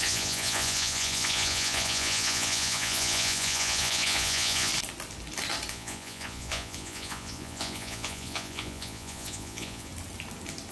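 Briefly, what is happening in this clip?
Fish frying in hot oil in a pan, a steady sizzle with scattered crackles and pops.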